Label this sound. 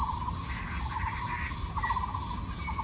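bird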